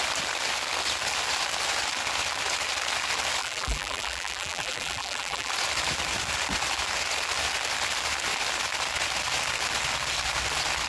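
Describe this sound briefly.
Light, steady rain, with a few louder single drops landing now and then.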